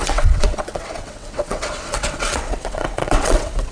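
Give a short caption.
Plastic wrapping crinkling and tearing as sealed trading-card boxes are unwrapped and opened, with cardboard and packs rustling in the hands and a few dull knocks of boxes being set down.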